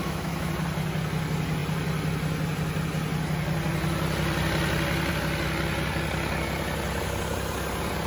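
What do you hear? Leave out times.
Hino Profia FR1EXB heavy truck's diesel engine idling steadily, with an even low hum.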